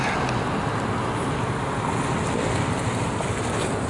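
Steady road traffic noise: an even rumble of vehicles moving on the road.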